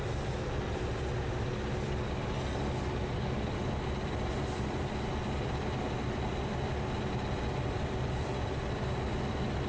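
Steady drone of a GAZelle van's Cummins diesel engine and road noise while driving, even in level and heaviest in the low end.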